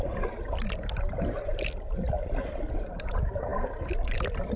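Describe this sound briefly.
Muddy water gurgling and sloshing, muffled as heard through a submerged GoPro's waterproof housing, with frequent knocks and clicks.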